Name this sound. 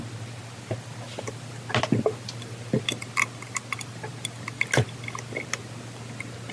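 makeup sponge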